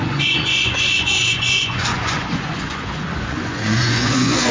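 Road traffic running, with a short run of ringing metallic clinks from metal utensils about half a second in.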